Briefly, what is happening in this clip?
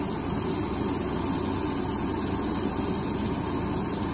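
Brastemp Luxo BLR24Z top-load washing machine filling with water, a steady rush.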